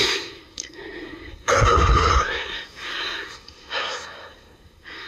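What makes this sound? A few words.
breathing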